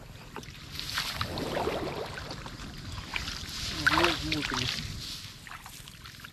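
Water splashing and sloshing as someone moves through a canal, over a steady low rumble, with a short wavering vocal sound about four seconds in.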